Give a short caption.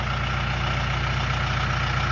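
Yellow John Deere loader tractor's diesel engine running at a low, steady speed as the tractor drives across the ground, growing slowly louder as it comes closer.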